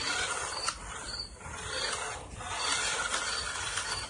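Cheap toy RC truck's small electric motor and gears whirring as it drives back and forth on carpet, in about three spurts that swell and fade.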